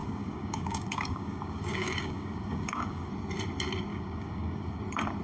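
Ice cubes dropped one by one into a drinking glass, clinking: a scatter of sharp clicks, the loudest about three seconds in and another about five seconds in.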